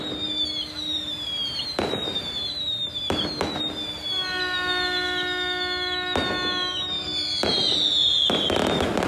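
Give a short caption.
Fireworks going off.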